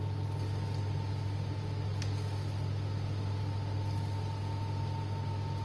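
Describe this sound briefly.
Koryo countertop dishwasher running its wash cycle: the pump motor's steady low hum with a thin steady whine above it, and water spraying against the dishes and the glass door.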